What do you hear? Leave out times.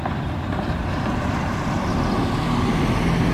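A car driving up the street toward the microphone.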